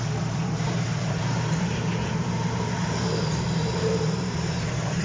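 Fishing boat's engine droning steadily, with a wash of wind and sea noise over it.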